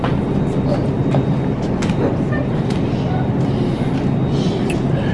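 Shopping cart rolling on a store floor, a steady rumble with scattered small clicks and rattles, with faint voices in the background.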